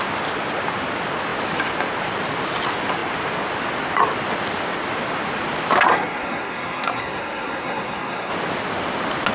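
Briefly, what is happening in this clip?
Steady rush of river water.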